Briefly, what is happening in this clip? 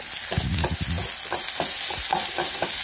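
Chopped onions and fennel seeds frying in hot oil in a nonstick pan, sizzling loudly, with light knocks and scrapes of stirring.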